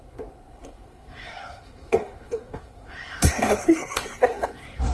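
A cat meowing several times, with scattered knocks and a loud clatter about three and a half seconds in.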